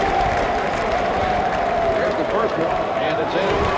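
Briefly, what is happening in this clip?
Steady arena crowd noise of many voices and applause around a free throw, as the first shot is made.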